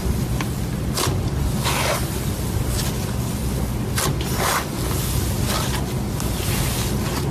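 Fluffy slime being stretched and squeezed by hand: faint crackling and tearing with a few sharp pops, the loudest about a second in and about four seconds in.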